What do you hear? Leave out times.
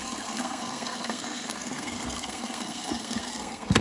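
Water rushing into a Bosch washing machine's detergent drawer as the machine takes in water, a steady flow.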